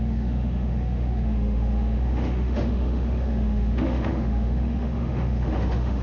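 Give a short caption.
Caterpillar hydraulic excavator's diesel engine running steadily and loud while it works, with a few scattered knocks as it loads soil into a dump truck.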